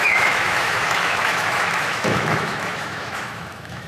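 Audience applause that cuts in abruptly and fades over the last second or two.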